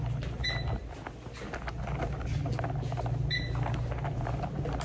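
Two short high beeps about three seconds apart, over a steady low rumble and scattered light clicks and knocks of handling.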